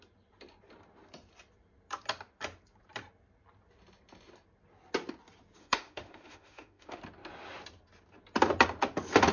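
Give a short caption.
Small clicks, taps and rustling of hands threading a sewing machine and working its parts.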